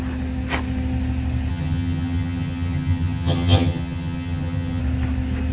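A steady low mechanical hum holding one constant pitch, with a few short clicks over it.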